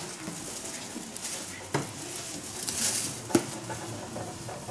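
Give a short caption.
Scattered light taps and knocks over a faint murmur.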